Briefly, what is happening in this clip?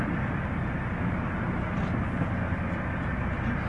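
Steady low hum of a boat's engine running.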